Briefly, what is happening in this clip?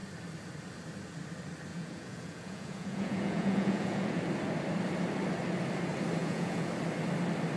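Cabin running noise of an E4 series double-deck Shinkansen at speed: a steady rushing rumble.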